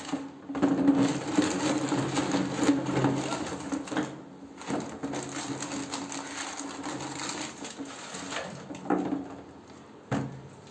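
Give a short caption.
Soapy water sloshing and splashing in a plastic bucket as things are scrubbed and swirled by hand, in uneven bursts.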